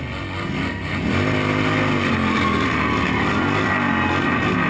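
Cruiser motorcycle engines running at walking pace, revving up and down. The engine note swells and falls several times and gets louder about a second in.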